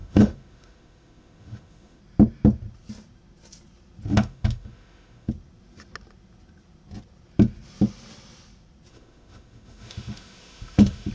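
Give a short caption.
Handling noise from an OMC V-6 outboard carburetor being turned over in the hand: irregular sharp knocks and clunks of its metal body and linkage against hands and the work surface.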